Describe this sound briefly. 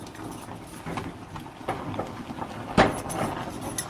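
Wooden spoon stirring and pressing thick barley ga'at dough in a small stainless-steel saucepan: irregular soft knocks and scrapes of the spoon against the pan.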